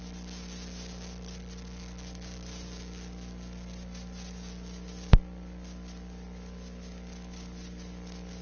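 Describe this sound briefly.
Steady electrical hum and hiss with no other sound.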